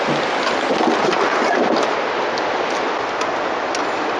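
A few faint light knocks and rustles as gear in a car boot is handled, then only a steady quiet outdoor hiss.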